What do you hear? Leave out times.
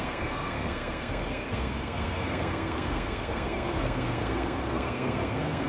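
Electric rotary car polisher running steadily, its buffing pad working over car paint, with a faint steady whine.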